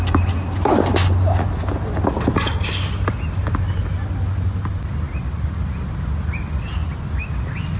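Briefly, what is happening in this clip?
Tennis rally on a hard court: sharp racket-on-ball strikes and ball bounces.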